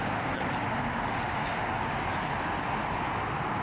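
Steady outdoor background noise, an even hum and hiss, with one faint click about half a second in.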